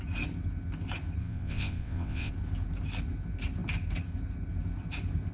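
A raw potato being peeled by hand: the blade scrapes across the skin in short strokes, about one or two a second.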